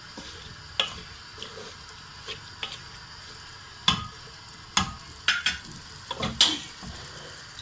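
Wooden spoon stirring cauliflower florets into beef and masala in a metal pressure-cooker pot: irregular knocks and scrapes of the spoon against the pot, more frequent in the second half, over a steady sizzle of the hot oil.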